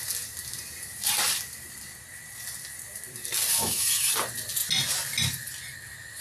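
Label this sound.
frying pan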